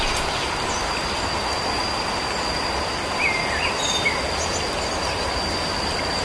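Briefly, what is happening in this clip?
Outdoor ambience.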